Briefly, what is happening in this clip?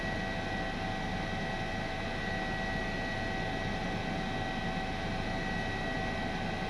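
Airbus H145's twin Arriel 2E turboshaft engines and rotor running, heard inside the cockpit: a constant turbine whine with a high steady tone over a dense rushing noise.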